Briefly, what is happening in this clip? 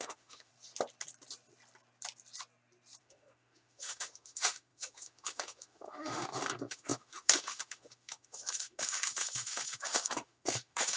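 Crinkling and tearing of the foil wrapper and packaging as a hockey card box and pack are opened by hand, in many short rustles and rips.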